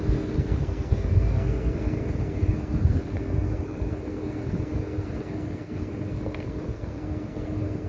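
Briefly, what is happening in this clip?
Wind rumbling on the microphone over a steady low machine hum.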